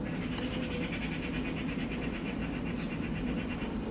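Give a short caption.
Eurasian red squirrel eating a raw egg.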